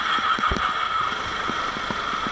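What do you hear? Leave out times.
Sodi SR4 rental kart's four-stroke engine running at racing speed, heard onboard.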